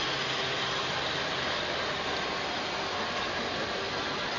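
Electric model trains running on a layout's track: a steady mechanical whirring and rattling of small motors and wheels on rail.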